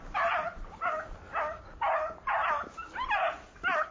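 Beagle giving short, high yelping barks in quick succession, about two a second.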